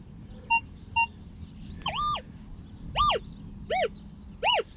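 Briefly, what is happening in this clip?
Metal detector beeping as its coil is swept over sand.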